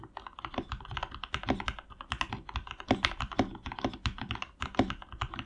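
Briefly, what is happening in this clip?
Typing on a CM64 60% hot-swap mechanical keyboard fitted with Gateron Yellow linear switches and PBT cherry-profile keycaps: a fast, uneven stream of key clacks with a couple of brief pauses.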